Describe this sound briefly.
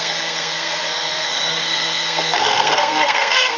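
CNC router spindle with a fishtail bit running at 12,000 RPM, cutting acrylic at 0.5 mm per pass.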